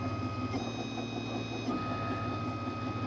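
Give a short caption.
FDM 3D printer printing.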